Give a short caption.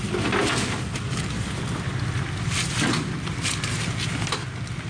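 Bajaj Maxima cargo autorickshaw's engine idling steadily, with several sharp knocks and scrapes as bagged plants and a wheelbarrow are loaded onto its metal bed.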